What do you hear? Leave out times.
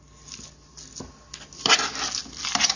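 Ground venison being pressed down by hand into a stainless-steel sausage-stuffer canister to pack out air pockets: soft, irregular squishing and handling noises.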